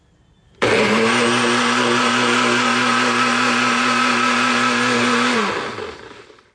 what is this
It is a sound that feels thunderous, at the beginning it is very strong but at the end it is perceived as it loses its power and turns off. Had to be activated by someone when turning on the mini blender.
Blender, food, juices, kitchen, mini-blender, shakes